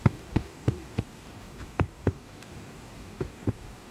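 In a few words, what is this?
hoe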